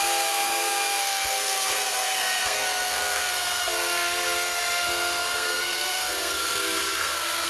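DeWalt 60V FlexVolt 16-inch cordless chainsaw spinning up with a quick rising whine, then running steadily as it cuts down through a log: an electric motor whine over the hiss of the chain in the wood.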